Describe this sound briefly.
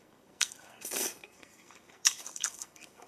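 A person chewing food close to the microphone.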